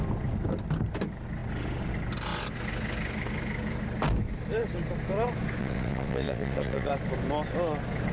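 Car engine running with a steady low hum, heard from inside the car, with a single knock about three and a half seconds in. Men's voices talking over it from about halfway through.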